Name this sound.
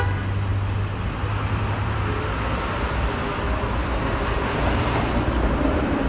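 street traffic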